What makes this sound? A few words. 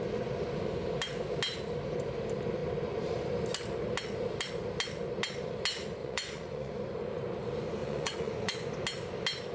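hammer and anvil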